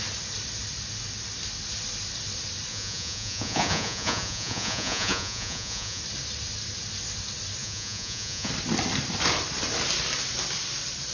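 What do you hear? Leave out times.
Dry rice being scooped out of a woven plastic sack into a metal pan, heard as a few short rustling spells over a steady hiss.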